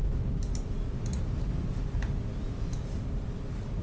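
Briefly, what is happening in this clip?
A few light clicks at irregular intervals over a steady low hum.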